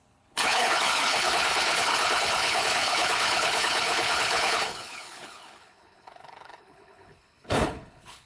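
Engine turned over on its starter for about four seconds during a compression test, with one spark plug out and a compression gauge in its hole. It starts suddenly, runs steadily, then cuts off and fades over about a second. A single thump comes about three seconds later.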